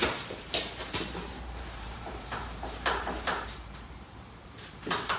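Bridgeport milling machine table being moved along its X axis: irregular clicks and knocks from the table's handwheel and leadscrew, over a low steady hum that drops away about four and a half seconds in.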